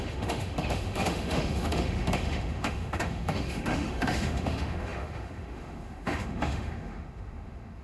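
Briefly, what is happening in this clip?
Freight train of open-top hopper cars rolling past, steel wheels rumbling and clicking over the rail joints.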